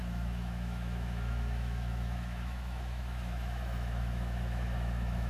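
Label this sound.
diesel engine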